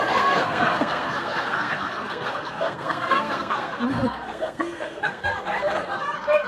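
Comedy club audience laughing at a punchline, loudest at the start and slowly dying down.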